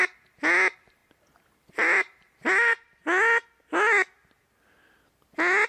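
A duck quacking loudly: about eight separate quacks in an uneven series, with a pause of about a second and a half before the last two.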